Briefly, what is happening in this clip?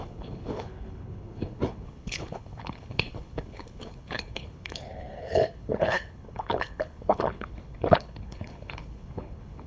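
Close-miked biting and crunchy chewing of a crisp strawberry-jam tart biscuit.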